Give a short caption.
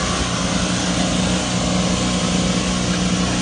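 Air compressor motor running with a steady, loud hum.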